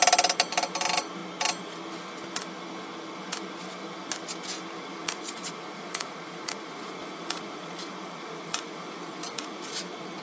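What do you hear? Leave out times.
Clicks and knocks of metal parts being handled and fitted on a homemade steel gas-can stove, over a faint steady hum.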